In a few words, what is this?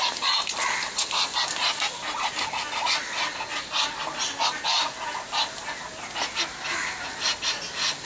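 muscovy duck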